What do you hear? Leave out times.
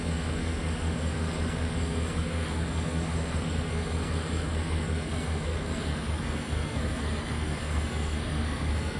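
Twin Otter's two PT6A turboprop engines and propellers droning steadily, heard inside the cockpit on approach: a strong low hum with several steady tones over a rushing haze.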